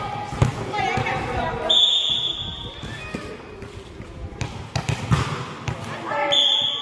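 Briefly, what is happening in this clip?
Volleyball being played on a concrete court: the ball is repeatedly struck and thuds on the floor amid shoes and movement, with players calling out and shouting over it.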